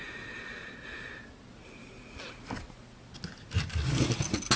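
Handling noise from the circuit board being moved: a few faint clicks around the middle, then about a second of rustling and scraping near the end.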